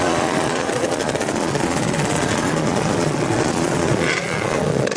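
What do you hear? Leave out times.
ATV (quad bike) engine being ridden hard, its pitch rising and falling over and over as the throttle is opened and shut through the gears.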